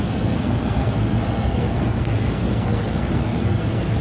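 A steady low hum with no change in level, and one faint tick about halfway through.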